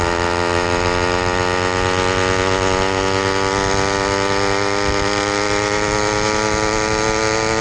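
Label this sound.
moped engine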